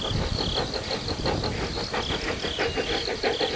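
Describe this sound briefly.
Yinghao Railway C2 narrow-gauge 0-8-0 steam locomotive working hard up a steep gradient with a train of empty wagons: slow, evenly spaced exhaust beats growing steadily louder as it approaches.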